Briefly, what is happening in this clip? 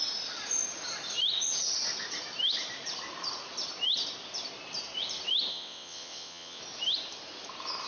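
Birds calling.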